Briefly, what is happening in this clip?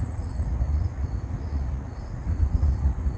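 Insects chirping, crickets by the sound.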